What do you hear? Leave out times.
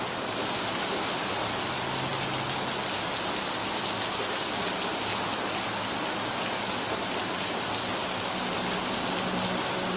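Steady, heavy rain falling on a surface, an even hiss of countless drops.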